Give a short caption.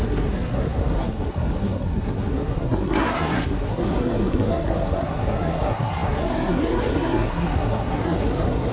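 Wind buffeting a GoPro microphone during a downhill ski run.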